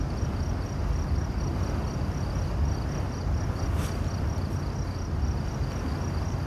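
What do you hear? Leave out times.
Crickets chirping in a steady, even pulse at two close pitches, over a constant low rumble.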